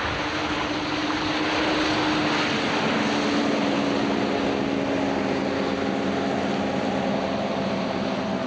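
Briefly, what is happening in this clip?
Twin Volvo Penta 4.3-litre V6 petrol sterndrive engines of a Princess 266 Riviera running at high speed, a steady multi-tone engine note over the rush of the hull through the water.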